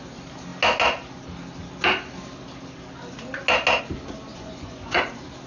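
Chef's knife cutting red potatoes on a wooden cutting board: about six sharp knocks at uneven intervals, some in close pairs.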